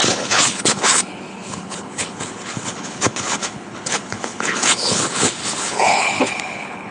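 Handling noise from a handheld phone being moved about: a quick run of loud rustles and knocks on the microphone for about two seconds, then quieter scattered rustling that dies away about six and a half seconds in.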